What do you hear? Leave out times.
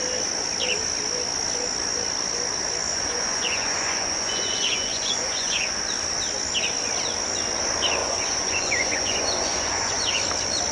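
A steady, high-pitched drone of insects.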